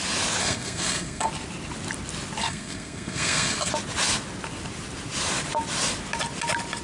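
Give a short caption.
Scattered light clicks and clinks, some with a short ring, as stir-fried offal is scraped from a cast-iron skillet onto rice in a wooden bowl.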